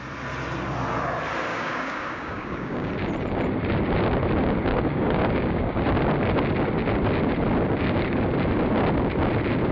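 Wind rushing and buffeting on the microphone of a camera riding along on a moving bicycle, loud and steady from about four seconds in; before that, a softer rushing noise swells.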